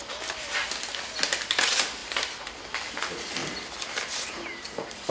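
Paper rustling and small crackles as ballot envelopes are opened and the voting slips pulled out and unfolded, with a louder rustle about two seconds in.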